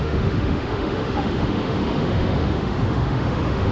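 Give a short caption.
Wind on the microphone: a steady rushing noise with a heavy, fluctuating low rumble.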